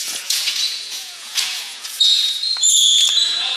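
Basketball bounced on a hardwood gym floor a few times in a large hall, with a brief high squeak about two seconds in.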